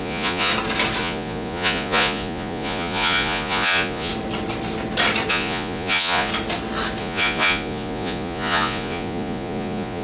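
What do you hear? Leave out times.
Metal band clamps clinking and rattling as they are threaded through the holes of a carbon-fibre exhaust pipe guard.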